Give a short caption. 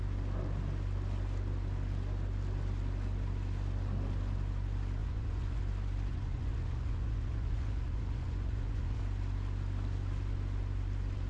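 Boat taxi's engine running at a steady, even hum, with a constant rush of water alongside.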